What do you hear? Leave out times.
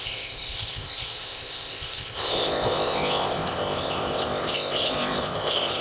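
Birds singing a dawn chorus, many short chirps and trills, over the steady hiss of flowing river water.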